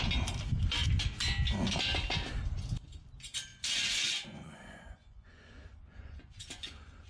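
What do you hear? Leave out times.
Metal clinking and rattling as locking pliers are clamped onto a bent steel flat bar of a mower utility-bed frame and worked to twist it straight.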